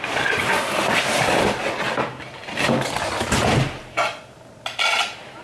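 Ceramic dishes, among them pieces of a serving plate that arrived broken, clinking and scraping against each other as they are handled in a box, with a louder knock about three and a half seconds in.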